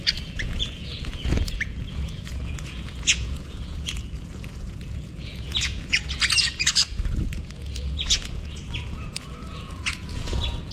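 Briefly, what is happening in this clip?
A flock of small weaver birds calling while they feed.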